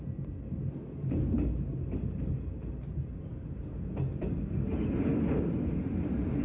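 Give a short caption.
JR 381 series limited-express electric train running at speed, heard from inside the passenger car: a steady rumble of wheels on rail with occasional clicks over rail joints.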